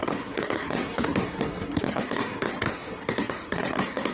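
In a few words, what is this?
fireworks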